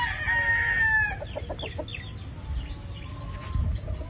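A gamecock rooster crowing: the long held final note of the crow fades with a slight fall about one and a half seconds in, followed by a few short clucks.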